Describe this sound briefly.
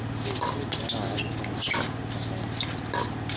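Pickleball paddles hitting a hollow plastic ball back and forth in a doubles rally.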